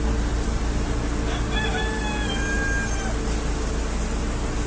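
Tugboat engine running with a steady low rumble while pushing a coal barge alongside a ship. About two seconds in, a single high, drawn-out call lasts about a second and a half.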